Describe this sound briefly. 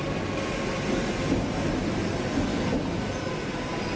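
E1 series double-decker Shinkansen ('Max') pulling into a platform and braking, its running noise carrying a whine of several tones that slowly fall in pitch as it slows.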